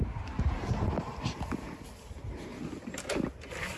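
A front door being unlocked and opened: scattered low thumps and knocks, then a sharp latch click a little over three seconds in.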